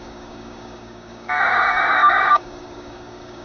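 A 2 m packet radio data burst, the warbling two-tone buzz of 1200-baud AFSK, from an Icom VHF mobile transceiver's speaker. It is one burst about a second long, starting a little over a second in, over a faint steady hum, as the Winlink station connects and exchanges messages with the gateway.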